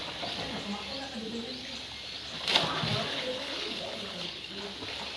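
Light splashing from a child swimming in a pool, under faint voices and birds chirping, with one sharp, loud splash-like crack about two and a half seconds in.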